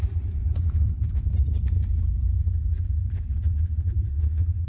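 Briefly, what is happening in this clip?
A loud, steady low rumble with scattered clicks and crackles over it.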